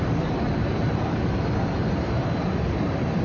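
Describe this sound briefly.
Industrial mixer unit with chiller running: a loud, steady machine noise with a faint high-pitched whine over it.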